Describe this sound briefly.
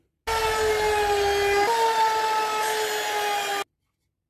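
A run of short power-tool clips split by abrupt cuts.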